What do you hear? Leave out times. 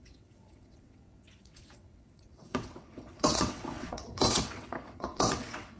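Knocks and clicks of kitchen work.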